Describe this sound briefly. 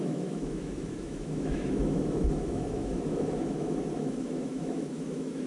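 Wind blowing on the camera microphone.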